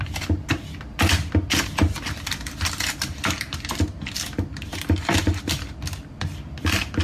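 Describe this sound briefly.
Baking paper crinkling and rustling, with irregular taps and scrapes of a spatula, as a thick, sticky dodol is pressed flat into a paper-lined baking tin.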